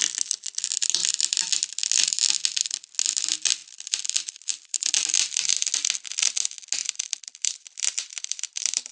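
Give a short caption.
Fast, dense, high-pitched crackling and sizzling from a hot okonomiyaki topped with katsuobushi (dried bonito flakes), heard very close up as the flakes curl and wave in the rising heat.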